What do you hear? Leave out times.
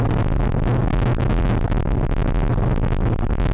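Heavy wind buffeting on an action camera's microphone, a continuous low rumbling roar, mixed with frequent knocks and rattles from a mountain bike riding over a rough snowy dirt track.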